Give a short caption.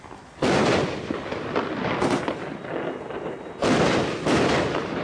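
An 18-shot, 200-gram consumer fireworks cake firing in sequence.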